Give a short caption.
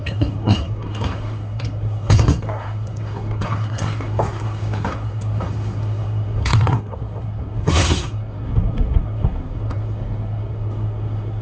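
Metal hand tools clinking and clattering as they are rummaged through and sorted.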